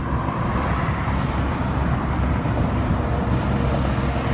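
Road traffic passing on a busy highway: steady tyre and engine noise of cars going by.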